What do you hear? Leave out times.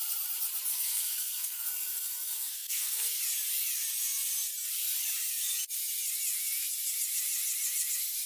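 Electric angle grinder with a sanding disc running at high speed against a wooden handrail. Its high whine dips and rises in pitch as the disc is pressed into the wood, and it breaks off sharply a few times.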